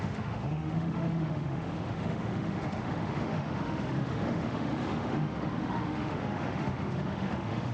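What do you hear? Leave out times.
Car engines idling steadily, with people talking around them.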